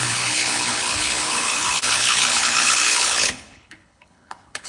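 A power tool running steadily with a motor hum for nearly four seconds, then cutting off abruptly, followed by a couple of brief knocks.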